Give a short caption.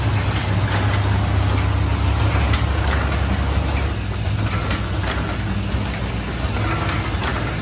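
Automatic hair-clip assembly machine running: its vibratory bowl feeders give a steady low hum, over which plastic parts rattle and the assembly mechanism clicks rapidly.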